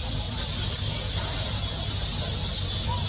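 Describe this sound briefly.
Steady chorus of insects: a continuous high-pitched shrill with a fast pulsing buzz just below it, over a low rumble.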